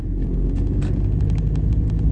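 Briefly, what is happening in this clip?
Car engine and tyre noise heard from inside the cabin while driving: a steady low hum.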